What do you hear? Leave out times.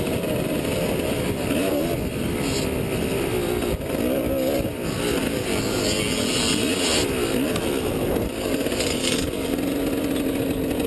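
Motocross dirt bike's engine heard from on board while riding, the revs repeatedly climbing and dropping back as the rider works the throttle and gears.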